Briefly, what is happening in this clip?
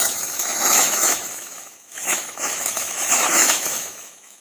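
Footsteps crunching through dry fallen leaves on the forest floor, in uneven steps.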